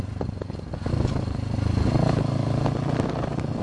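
Motorcycle engine running during a ride, with rattling knocks from the bike over the road; the engine gets louder about a second in.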